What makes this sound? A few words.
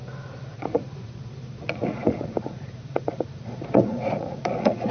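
fishing reel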